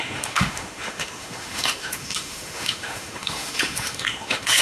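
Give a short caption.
A person chewing a mouthful of noodles close to the microphone.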